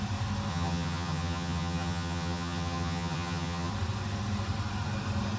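A steady, low mechanical hum that holds an even level throughout.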